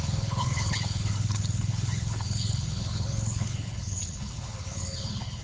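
Outdoor tree-canopy ambience: a steady low rumble, with a short high chirping call repeated about once a second above it.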